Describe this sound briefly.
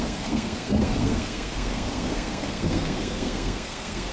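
Steady outdoor noise of rain.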